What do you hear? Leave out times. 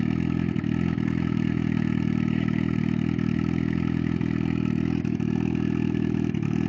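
Turbocharged Suzuki Hayabusa inline-four motorcycle engine starting.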